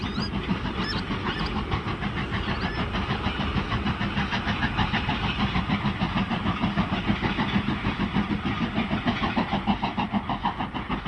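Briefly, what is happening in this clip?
A train running, with a steady mechanical clatter and hiss.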